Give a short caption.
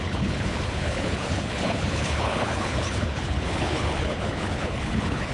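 Loaded coal hopper cars of a freight train rolling past close by: the steady noise of steel wheels running on the rails, even throughout.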